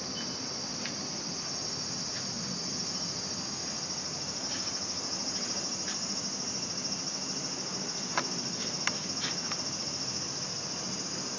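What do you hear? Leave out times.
Insects calling in a steady, unbroken high-pitched drone.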